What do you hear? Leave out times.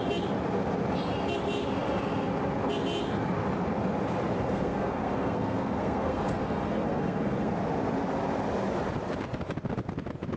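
Steady road and engine noise inside a moving car's cabin.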